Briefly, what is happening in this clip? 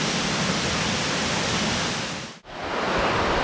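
Steady rushing of a mountain creek's water over rocks and small cascades.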